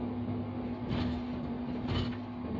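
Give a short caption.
GEU-40 diesel-electric locomotive running steadily, heard from inside the cab, with a constant hum and sharp clicks now and then from the wheels over rail joints.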